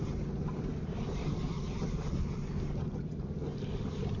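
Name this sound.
outboard motor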